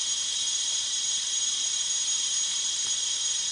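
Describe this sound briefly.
Grizzly jointer-planer running.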